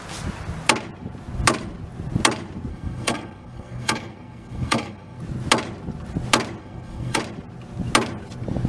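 A hand sledge hammer strikes steel on the running gear of a 1937 Porter 0-4-0T steam locomotive, ten sharp metallic blows evenly spaced a little faster than one a second, as a tight rod pin or bushing is driven loose. Near the end the blows stop and lower scraping and handling noises follow.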